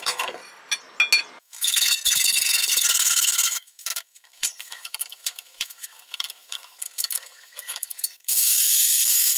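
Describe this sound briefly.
Metalworking on forged steel hinges in short cut-together bursts: rapid rasping and ticking tool strokes on the steel.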